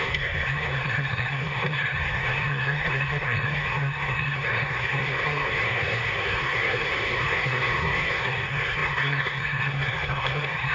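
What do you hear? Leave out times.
Dirt modified race car's V8 engine running hard under racing load, heard loud from inside the cockpit.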